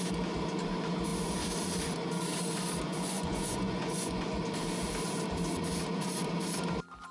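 Paint spraying onto resin figure parts: a hiss that starts and stops in short bursts, over a steady hum. It cuts off suddenly near the end.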